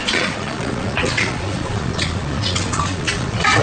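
Spoons and forks clinking and scraping on dinner plates in scattered light clicks, with a louder cluster near the end, over a steady low hum.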